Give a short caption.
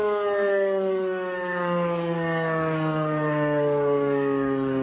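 E57 civil-defence motor siren sounding the 'Warnung' signal.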